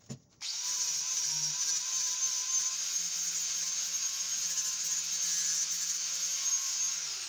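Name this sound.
angle grinder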